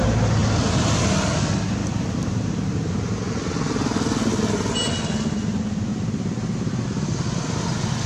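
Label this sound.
vehicle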